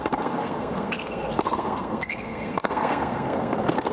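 Tennis rally on a hard court: rackets strike the ball about every second and a quarter, with fainter ball bounces between, over a steady background hum of the stadium.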